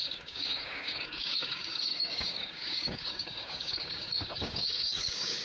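Steady high-pitched insect chirping over a faint outdoor rustle, with a few scattered low thumps.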